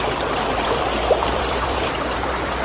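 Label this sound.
stream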